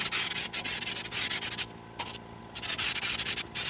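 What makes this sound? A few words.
spray gun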